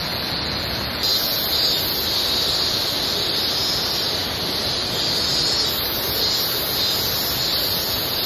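Cicadas buzzing steadily in the trees, a high continuous drone that swells and pulses slightly, over a steady hiss of background noise.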